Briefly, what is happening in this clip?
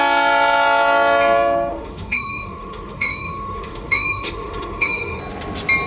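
Union Pacific diesel locomotive sounding its multi-chime horn for a grade crossing, three blasts with the last the longest, over a crossing signal bell ringing steadily.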